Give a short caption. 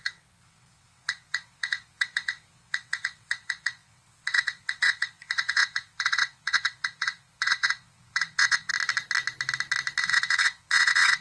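Geiger counter clicking near a radioactive thorium mineral, thorianite.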